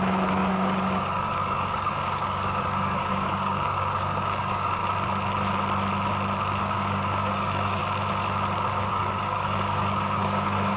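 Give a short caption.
Engine of a moving road vehicle running steadily under way, with road and wind noise.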